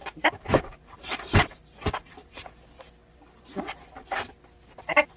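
A dog stepping about on a rubber floor mat, its paws and nails making scattered soft taps and scuffs, a few of them sharper.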